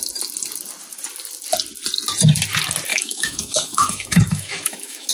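Silicone spatula stirring a runny spice marinade in a glass bowl: faint wet stirring and sloshing, with scattered small clicks of the spatula against the glass and a couple of duller knocks.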